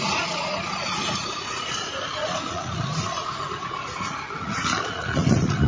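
Tractor engine running steadily while it works the hydraulics of a high-dump sugarcane trailer, with louder low surges near the end.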